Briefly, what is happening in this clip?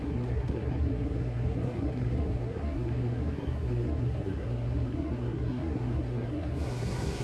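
A steady low machine hum.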